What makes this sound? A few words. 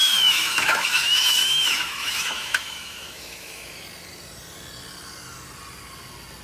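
circular saw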